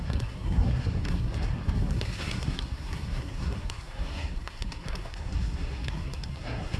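Mountain bike rolling along a leaf-covered dirt singletrack: the tyres crunch over dry leaves and the bike rattles with scattered clicks, over a steady low rumble of wind on the handlebar microphone.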